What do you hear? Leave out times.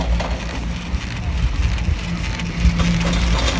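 Riding a ski chairlift: a steady low hum from the running lift under a hiss of wind on the microphone.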